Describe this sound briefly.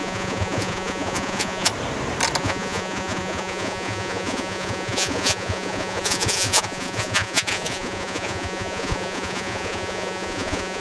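A machete and knife working green bamboo: scattered sharp cracks and knocks as the blade bites and splits the bamboo.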